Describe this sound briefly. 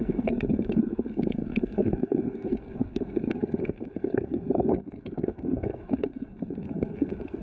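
Underwater sound picked up by a submerged camera: a dense, muffled rush of moving water with many short, sharp clicks scattered through it.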